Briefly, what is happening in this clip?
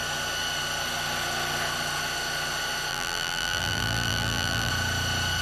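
Dremel Moto-Saw compact scroll saw running steadily with a high whine while its blade cuts a 1/8-inch cedar board.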